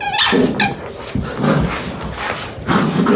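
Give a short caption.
Golden retriever puppy and adult golden retriever playing tug over a plush toy.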